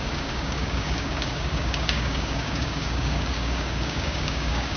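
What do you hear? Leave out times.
Steady rain falling, an even hiss with a few single drops ticking close by, over a low steady rumble.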